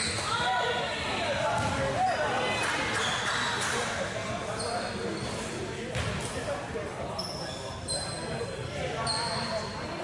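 Indoor basketball game: a ball bouncing on a wooden court among players' and spectators' calling voices, echoing in a large hall, with a few short high squeaks in the second half.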